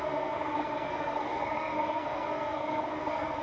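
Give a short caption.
Singapore MRT Circle Line train running through an underground tunnel at steady speed: a constant rumble from the wheels and track with a few steady tones held over it.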